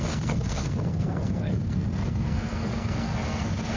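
Wind rumbling on the microphone over busy city street traffic, with a double-decker bus running close by.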